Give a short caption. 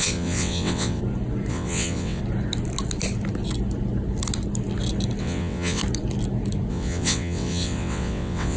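Toenail nippers cutting through thick, crumbly toenail thickened by fungal infection: irregular sharp clicks and crunches, a few of them louder, over a steady low hum.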